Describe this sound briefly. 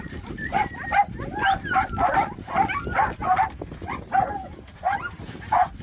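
A pack of hunting hounds barking and yelping excitedly, many at once, as they are let out of the caged compartments of a dog van.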